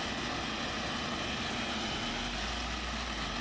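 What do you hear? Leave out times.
Claas Jaguar 970 self-propelled forage harvester running under load while chopping maize: a steady, loud engine and cutterhead drone with a low rumble that shifts in pitch, mixed with a truck's engine running alongside.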